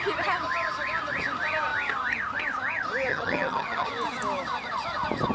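A car alarm sounding: a warbling tone rising and falling about three times a second, which switches a little past halfway to a faster pattern of falling sweeps. Fireworks pop and whistle underneath, with a couple of bangs near the end.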